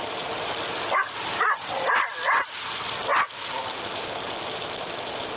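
A dog gives five short, high yips and whines, starting about a second in and ending around three and a half seconds in, over the steady running noise inside a tow truck's cab.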